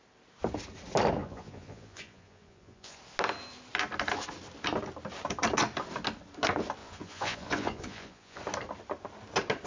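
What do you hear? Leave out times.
Small metal clicks and clinks of a spanner working a nut and of the metal hinge fittings of a wooden tripod being reassembled, with light knocks of the wooden legs against the head.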